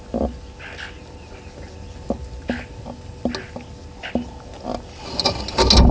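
Vervet monkeys clambering on and handling the camera housing: scattered soft knocks and taps, then a loud close scuffing bump about five and a half seconds in as a monkey's body presses against the camera.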